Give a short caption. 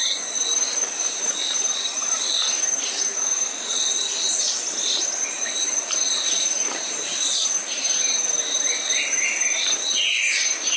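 A steady high-pitched insect trill.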